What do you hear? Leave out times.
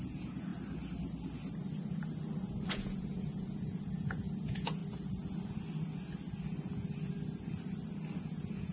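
Steady, high-pitched chorus of insects.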